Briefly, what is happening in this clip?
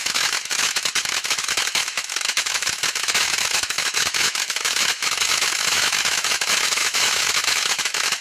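Magnus 'Luxury Cruise' firework fountain.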